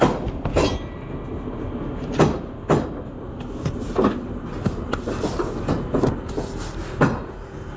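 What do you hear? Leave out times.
Bricklaying work: a steel trowel scraping and tapping mortar and bricks, giving irregular sharp knocks and metallic clinks over a steady low rumble.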